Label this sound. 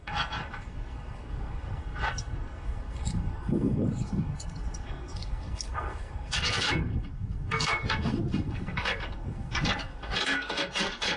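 impact driver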